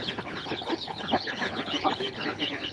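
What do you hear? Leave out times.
A crowd of chicks peeping continuously in a dense high chorus, with short lower clucks from a hen now and then.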